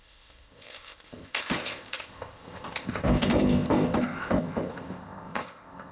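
Old wooden casement window being unlatched and opened: its brass latch turning and the sash coming free, a series of clicks and knocks, loudest about halfway through.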